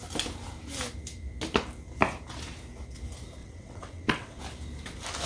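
Wonderfold W4 Elite stroller wagon's folding frame being handled and unfolded. Several sharp clicks and knocks come at irregular intervals as its joints and parts shift.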